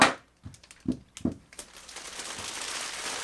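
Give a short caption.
Bubble-wrap packaging being handled and unwrapped.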